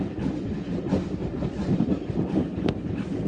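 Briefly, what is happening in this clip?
Carriage of a steam-hauled heritage train running along the line, heard from an open carriage window: a steady rumble with wheels clicking over the rail joints.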